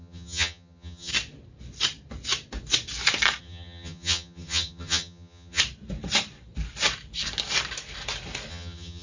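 Paper towel dabbed and rubbed over sticky vinyl transfer tape on a wooden board: short crinkly rustles, about two a second.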